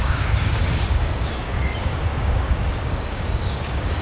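A small bird repeating short, high chirps over a steady low rumble.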